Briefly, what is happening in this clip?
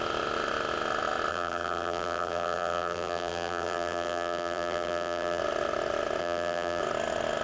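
Portable electric car tyre compressor running steadily, pumping air into a tyre: an even mechanical hum with a buzzing tone that holds at one level throughout.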